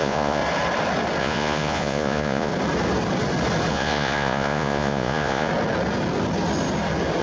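Boeing 777-200ER's twin GE90 turbofan engines at takeoff thrust during the takeoff roll, a loud, steady jet noise with deep rumble underneath.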